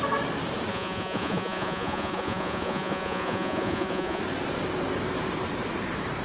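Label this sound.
traffic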